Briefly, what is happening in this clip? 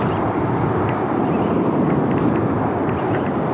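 Steady rush of wind and surf, with wind buffeting the microphone, and a few faint light ticks.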